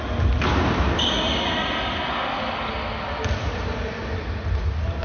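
Handball drill on a wooden sports-hall court: a ball thudding and bouncing, with a sharp impact about half a second in and a short high squeak about a second in, all echoing in the large hall.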